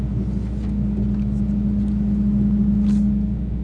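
A steady low hum held at one pitch, swelling slightly and then stopping about three and a half seconds in, over a constant deeper buzz.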